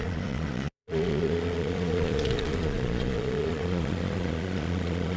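Backhoe's diesel engine running steadily under the operator's cab, with a steady whine from the hydraulics that wavers slightly in pitch as the boom is worked. The sound cuts out completely for a moment about a second in.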